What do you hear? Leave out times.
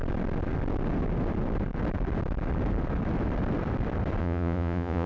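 Steady heavy wind rush and buffeting on a motorcycle rider's microphone at highway speed, with the motorcycle's running and road noise underneath.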